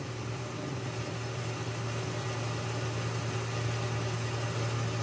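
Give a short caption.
Boxford metal lathe running, a steady hum with a light cutting noise over it as a carbide-insert tool turns the outside of a metal bar to true it to the bored hole. The sound grows slowly louder through the stretch.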